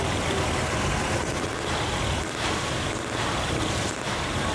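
Diesel truck engine idling steadily.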